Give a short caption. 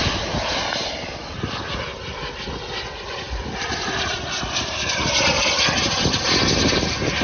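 Turbine engine of a radio-controlled MiG-17 jet model in flight.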